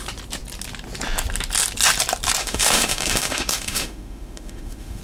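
Foil wrapper of a basketball card pack being torn open and crinkled, with the loudest crackles about two and three seconds in. It stops about four seconds in.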